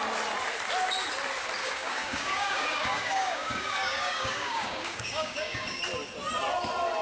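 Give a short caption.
Basketball being dribbled on a hardwood gym floor, with players' and spectators' voices echoing through a large gym.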